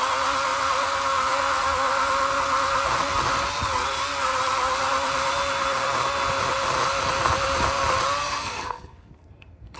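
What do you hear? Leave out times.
80-volt battery electric chainsaw running with a steady motor whine as it cuts into a rotten log, with a heavier rumble while the chain bites the wood.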